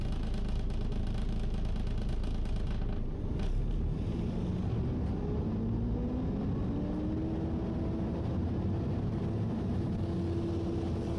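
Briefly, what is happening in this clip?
Volvo B7TL double-decker bus heard from the lower deck: a steady multi-tone hum of the idling engine and its cooling fan.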